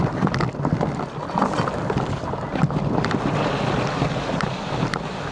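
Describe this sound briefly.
Mountain bike ridden over a wet, rocky trail.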